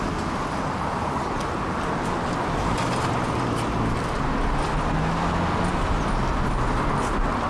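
Street traffic beside a tram standing at the stop: a steady background hum, with a car going by about halfway through.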